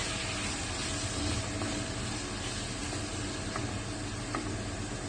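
Chopped tomatoes sizzling in a hot pan, a steady hiss over a low hum, as a spatula stirs them with a couple of light taps about four seconds in.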